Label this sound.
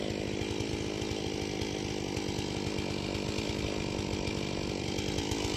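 chainsaw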